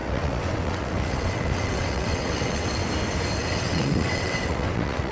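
Freight train cars rolling past with a steady low rumble of wheels on rail. A high-pitched metallic wheel squeal starts about a second in and cuts off about four and a half seconds in.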